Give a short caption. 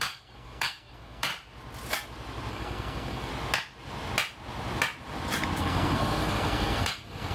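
A wooden mallet striking the back of a froe, driving it into a spruce block to split off roof shakes by hand. Repeated sharp knocks at an irregular pace, often two or three in quick succession.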